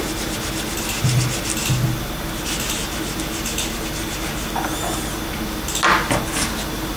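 Wax crayon scribbling on paper in quick back-and-forth strokes, colouring in. About five and a half seconds in comes a sharp click, the crayon being set down among the others.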